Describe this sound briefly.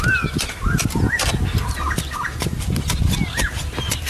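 Birds chirping and trilling over a steady run of sharp clicks and knocks from a hand tool breaking up dry, clumpy soil.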